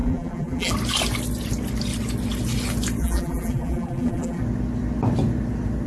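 Water dripping and splashing into a pressure cooker pot of liquid, with brief splashes about half a second in and again near the end, over a steady low hum.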